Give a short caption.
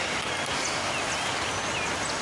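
Steady outdoor background noise with a few short clicks and brief scratchy rustles, and faint high chirps above it.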